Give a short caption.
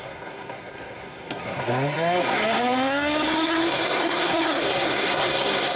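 High-powered countertop blender blending a thick chocolate banana smoothie.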